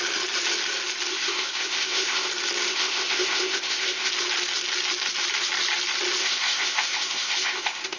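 Caustic soda pearls poured from a plastic bottle into a plastic bucket: a steady, dense rattle of small pellets pattering onto the bucket and the growing pile. It tapers off near the end.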